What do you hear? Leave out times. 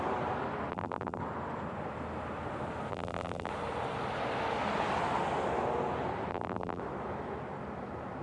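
Distant heavy mining equipment (diesel excavators and haul trucks) running steadily.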